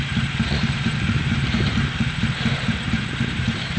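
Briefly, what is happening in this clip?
Motorcycle engine running at a low, steady road speed, its exhaust beating in a fast, even train of low thuds.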